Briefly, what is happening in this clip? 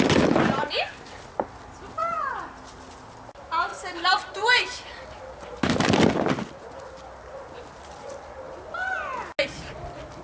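A person's voice in short, intermittent calls.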